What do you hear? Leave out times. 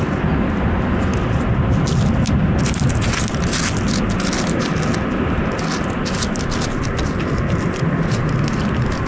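Digging in a quartz crystal pocket.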